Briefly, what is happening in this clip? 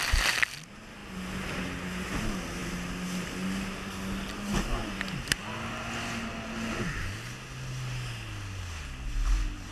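Jet ski engine running across choppy water, its pitch rising and falling with the throttle, with water spray and wind on the microphone.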